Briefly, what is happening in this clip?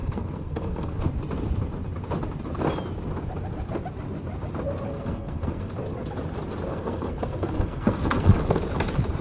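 A flock of feral pigeons cooing.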